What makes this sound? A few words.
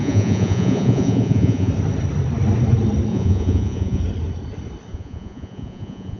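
tram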